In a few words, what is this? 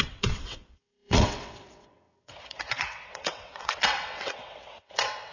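knocking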